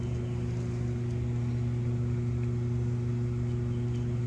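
Steady low machine hum with a few even tones, unchanging throughout.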